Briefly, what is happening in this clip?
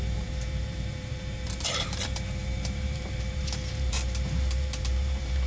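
Steady low rumble and constant hum in the cabin of a Boeing 787-9 as it is pushed back from the gate, with a few faint clicks.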